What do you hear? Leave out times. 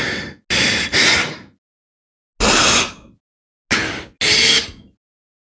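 A man breathing hard close to a headset microphone: a dozen or so sharp gasps and heavy sighs, mostly in quick pairs, with dead silence between them.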